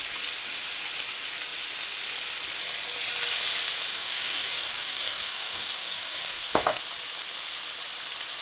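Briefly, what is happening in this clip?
Pike fillets sizzling steadily in hot oil in a cast-iron skillet.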